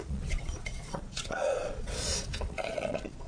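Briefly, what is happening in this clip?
Close-up eating sounds.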